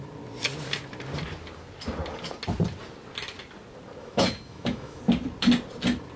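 A run of about ten sharp clicks and knocks, starting about half a second in, scattered at first and then coming roughly every half second near the end, the loudest about two-thirds of the way through.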